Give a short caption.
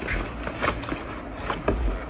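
Clear plastic bags crinkling and rustling as plastic-wrapped light-stand parts are handled, with scattered light knocks of the parts set down on a wooden tabletop.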